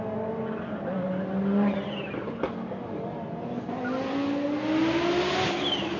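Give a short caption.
Rally car engine at full throttle, its revs climbing and dropping again and again through gear changes and braking as it approaches and passes.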